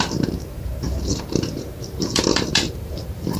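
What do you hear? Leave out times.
A small ball clicking and rattling inside a clear plastic handheld dunk-shot basketball toy as it is tilted and shaken: irregular light clicks and taps, with a few sharper knocks.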